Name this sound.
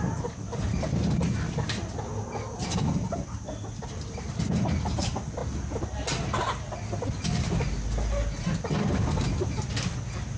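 chicken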